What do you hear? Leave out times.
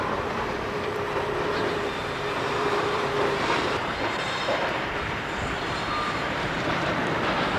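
Hydraulic excavator demolishing a brick school building: its engine runs continuously under irregular clanks and crashes of breaking masonry and timber.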